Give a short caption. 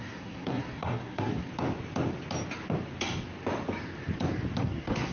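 Meat cleaver chopping mutton on a wooden tree-trunk chopping block.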